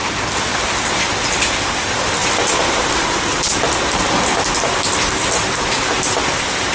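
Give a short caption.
Steady rain falling on wet stone paving and into a steel bowl of water: a constant hiss with frequent sharp drop hits.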